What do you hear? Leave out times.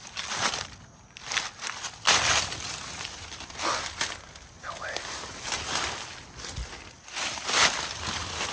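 Footsteps and rustling on a dry leaf-litter path through bamboo and chain-link fencing.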